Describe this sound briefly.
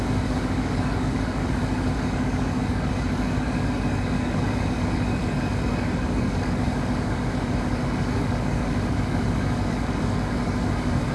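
City bus cruising at steady speed on a highway, heard inside the passenger cabin: a loud, steady drone of engine and tyre noise.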